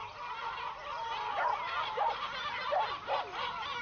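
Puppies whining and yipping, several high calls overlapping, with short sharper yips every half second or so.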